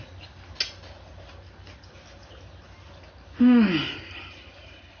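A woman's short wordless vocal sound, like an "ooh" or a sigh, falling in pitch, about three and a half seconds in. Two faint clicks come earlier.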